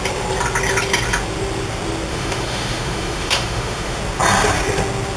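Water dripping and trickling into a kitchen sink as a soaked plush toy is squeezed out, with one sharp knock about three seconds in and a brief louder rush of noise a second later.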